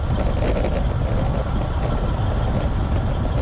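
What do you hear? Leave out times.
Steady wind noise on the camera microphone, with the tyre and road noise of a road bike riding along.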